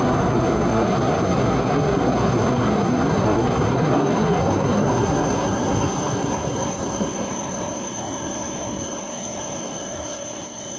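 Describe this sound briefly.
Coupled E5- and E6-series shinkansen train running past on the far track.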